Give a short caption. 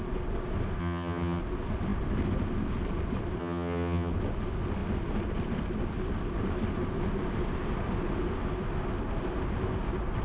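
Steady rushing noise of a bicycle ride along a paved bike path: wind on the microphone mixed with rolling tyre noise.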